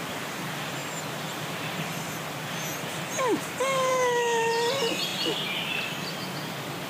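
A dog whining twice: first a short whine that drops sharply in pitch, then a drawn-out whine held for about a second, slightly falling and turning up at the end.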